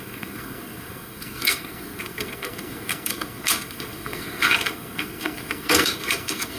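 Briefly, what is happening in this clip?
Irregular sharp plastic clicks and taps as wire connectors and ribbon cables are pulled from the main board of an HP Smart Tank inkjet printer and the plastic chassis is handled.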